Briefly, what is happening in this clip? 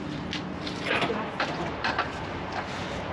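A short burst of noise.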